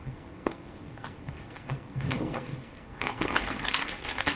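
A few faint taps of trading cards being laid on a table. About three seconds in, the crinkling of a foil trading-card packet being picked up and handled begins.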